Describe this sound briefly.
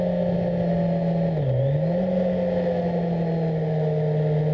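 Kawasaki Z1000SX's 1043 cc inline-four engine running at a fairly steady pitch under way, heard from on board the motorcycle. There are a few brief dips in engine pitch.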